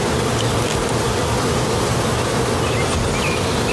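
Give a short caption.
Honey bees buzzing steadily around an open hive during a frame inspection.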